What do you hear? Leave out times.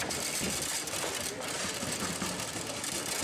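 Table football in play: the rods rattle and slide in the table, the ball knocks against the players' figures and the walls, and the whole makes a continuous clatter of sharp knocks.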